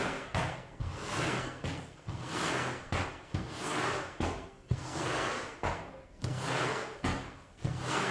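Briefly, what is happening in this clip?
Rubber floor squeegee pushed across a wet concrete floor, sweeping water in repeated strokes.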